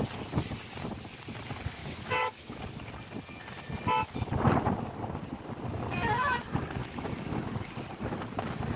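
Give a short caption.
Road and wind noise of a car driving on wet roads in the rain, heard from inside the car.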